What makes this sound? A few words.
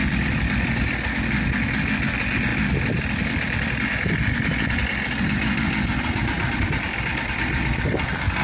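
chainsaw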